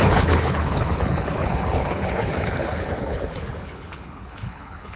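Ford Raptor pickup truck driving away, its low engine drone loudest at first and fading steadily over about four seconds.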